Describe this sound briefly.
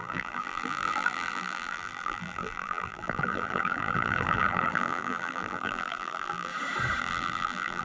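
Underwater sound heard through a dive camera's housing: a scuba diver's exhaled bubbles gurgling in irregular bursts over a steady hum.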